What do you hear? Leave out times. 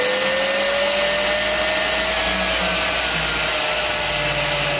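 A homemade small jet engine starting.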